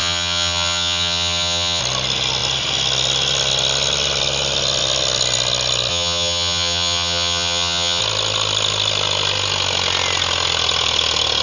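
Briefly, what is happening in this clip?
Belarus MTZ tractor's diesel engine running steadily under load as it hauls a trailer heaped with soil.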